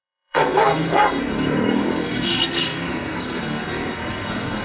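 Two loud dog barks just after the sound begins, over steady street traffic noise; a brief high-pitched squeal comes about halfway through.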